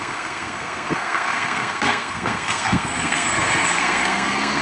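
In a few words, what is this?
garbage truck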